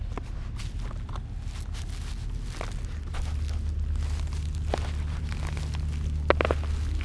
river Drava, Loka - dry stones, skin
Starše, Slovenia, 12 October 2014